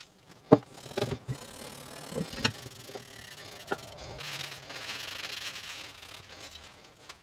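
Light rubbing and scraping on the metal head of a combi tool as it is cleaned, with a few sharp clicks and knocks; a steadier stretch of rubbing comes in the second half.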